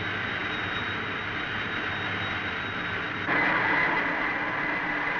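Turbo rotor test rig running on air ducted from an Orenda turbojet: a steady rushing noise with a high whine. About three seconds in it grows louder and a lower whine takes over.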